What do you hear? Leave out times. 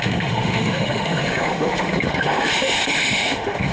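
Scuba diver breathing through a regulator underwater.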